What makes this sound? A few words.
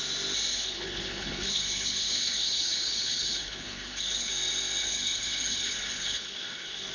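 belt grinder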